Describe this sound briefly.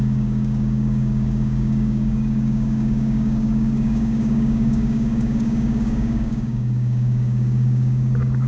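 1966 Dodge Dart GT engine running steadily at cruising speed, heard inside the cabin with road noise.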